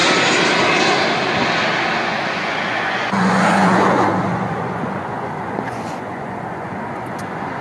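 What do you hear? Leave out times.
Jet engines of an easyJet Airbus airliner passing low overhead on approach with its landing gear down.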